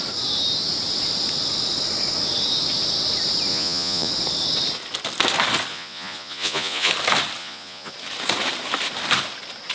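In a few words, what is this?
rustling grass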